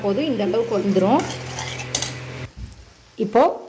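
Metal spoon stirring and scraping a thick tomato-garlic paste in a hot pan, with a light sizzle, as the paste cooks down until the oil separates. The sound drops away about three seconds in.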